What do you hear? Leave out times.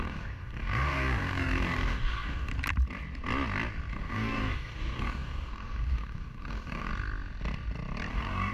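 A 2018 Yamaha YZ450F's single-cylinder four-stroke engine revving up and down repeatedly while ridden, with wind buffeting a helmet-mounted camera.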